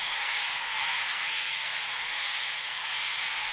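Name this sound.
jet aircraft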